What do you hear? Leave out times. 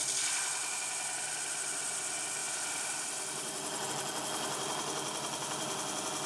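Drill press spinning a Robo Sander drum sander while a wooden guitar neck blank is pushed against it, sanding the headstock face flush with a straight-edge guide: a steady motor hum with abrasive grinding on wood.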